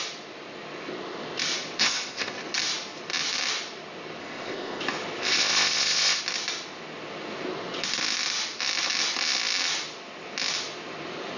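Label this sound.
welder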